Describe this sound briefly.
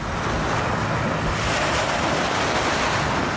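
Ocean surf breaking and washing ashore.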